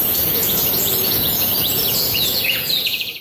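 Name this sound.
bird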